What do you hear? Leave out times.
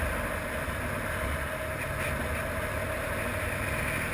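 Harley-Davidson FXRDI's V-twin engine running steadily on the move, mixed with wind rush on the microphone.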